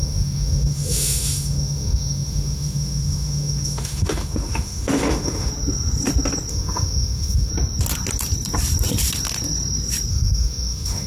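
Scattered clicks, knocks and rustles of fishing tackle and a small fish being handled in rubber-coated gloves, over a steady high-pitched insect drone and a low rumble.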